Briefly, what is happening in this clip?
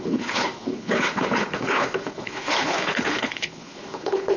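Cardboard pet carrier rustling and scraping in short, irregular bursts as a cat shifts inside and a hand rubs against the box.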